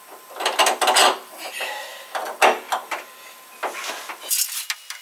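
Metal hand tools clanking, knocking and scraping as a socket wrench and a long steel pipe for leverage are worked onto a seized water heater heating element. The sharpest knock comes about two and a half seconds in.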